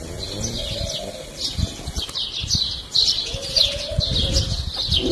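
Small birds chirping over and over, with many short, high, falling chirps a few times a second, some overlapping. Near the end a low, steady ringing tone swells in beneath them.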